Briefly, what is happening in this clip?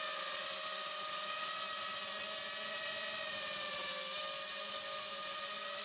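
FPV quadcopter's brushless motors and propellers whining steadily, heard from a camera mounted on the drone. The pitch wavers up and down as the throttle changes.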